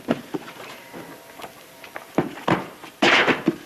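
Handling noise on a table: scattered light knocks and thuds as a book and other objects are picked up and set down, with a louder half-second noise a little after three seconds in.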